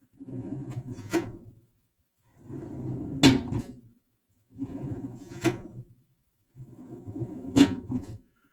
Sound effects > Objects / House appliances
DRWRMetl-Samsung Galaxy Smartphone File Cabinet, Slide Open, Close Nicholas Judy TDC
A file cabinet sliding opening and closing.